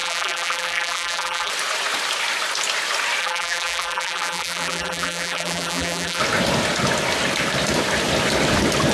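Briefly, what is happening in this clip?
Steady rain falling in a thunderstorm, with single drops ticking close to the microphone.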